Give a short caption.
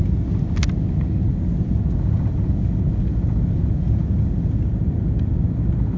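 Steady low rumble inside the cabin of an Airbus A330-300 on approach with its flaps extended: engine and airflow noise.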